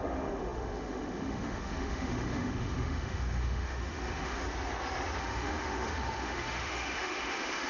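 A film soundtrack played through a 5.1 home-theatre amplifier and speakers with subwoofer: dense rumbling effects with heavy bass, which falls away near the end.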